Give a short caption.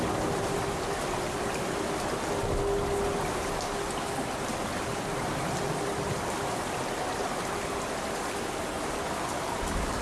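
Heavy rain falling steadily, with thunder rumbling low in the background.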